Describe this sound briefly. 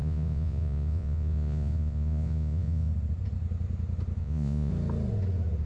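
Side-by-side UTV engine running under load, its revs repeatedly rising and falling as it crawls over ruts and rocks.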